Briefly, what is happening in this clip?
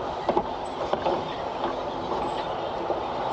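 DP railcar running along the track.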